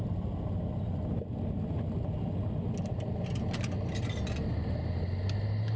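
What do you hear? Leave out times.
Cessna 150's Continental O-200 four-cylinder engine and propeller running at high power on the takeoff roll.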